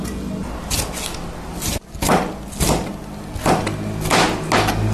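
Kitchen knife chopping tomatoes on a plastic cutting board: a string of separate, uneven blade strikes, about eight in all.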